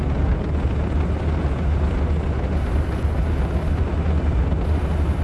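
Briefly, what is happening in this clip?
Motorcycle riding along the road, a steady low rumble of engine and road noise.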